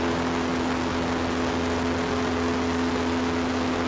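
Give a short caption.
Airboat engine and propeller running at steady speed: a loud, even drone at one pitch.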